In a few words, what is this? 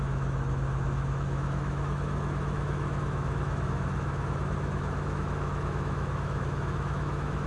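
airboat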